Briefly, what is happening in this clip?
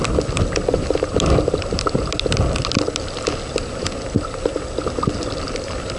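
Rain, with drops ticking sharply on the microphone.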